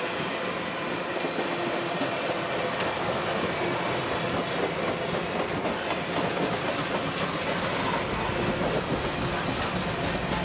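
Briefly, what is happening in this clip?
Ringling Bros. and Barnum & Bailey circus train's passenger cars rolling past close by: a steady, loud rush of wheels on rail, with runs of rhythmic clicking as the wheels cross rail joints.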